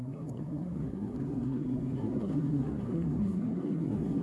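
Car engine and road noise heard from inside the moving car, a steady low rumble that grows louder over the first second or so as the car speeds up, then holds steady.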